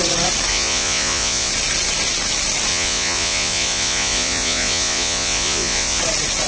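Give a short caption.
Ultra-high-pressure waterjet nozzle firing into a coffee pod.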